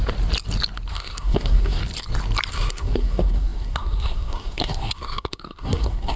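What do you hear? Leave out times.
Close-miked biting and chewing of a lump of Chinese loess clay: dense, dry crunches and crackles.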